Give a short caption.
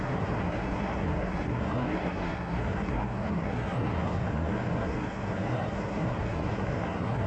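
Commercial conveyor dishwasher running: a steady, loud drone of its pumps and water spray with a constant low hum, and now and then a brief clatter of metal pans or racks.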